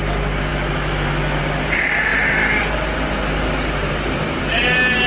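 Sheep bleating: two calls of about a second each, one about one and a half seconds in and a clearer, more tonal one near the end, over a steady low hum.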